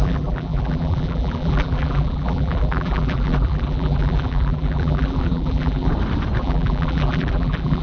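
Steady road rumble from a moving vehicle with wind buffeting the microphone, plus a few faint clicks or rattles.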